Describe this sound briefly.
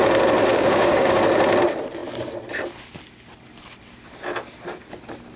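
Electric sewing machine stitching a seam through PUL fabric in three runs.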